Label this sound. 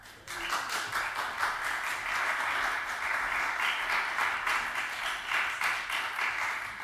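audience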